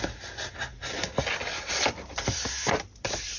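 A bone folder and fingers rubbing along the folded score lines of a paper sheet, pressing the creases flat, with paper rustling and scraping. Short sharp taps break in, the loudest a little over two and a half seconds in.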